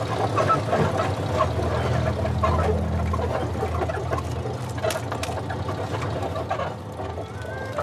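Small Suzuki minitruck's engine running low and steady as it rolls slowly in, with scattered clicks and crackles over it.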